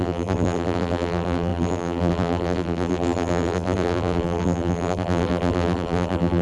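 Steady wind rush on the microphone, mixed with the running and road noise of a moving motorbike.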